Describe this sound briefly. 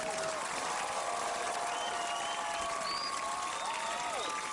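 Studio audience applauding and cheering steadily, with voices calling out in the crowd.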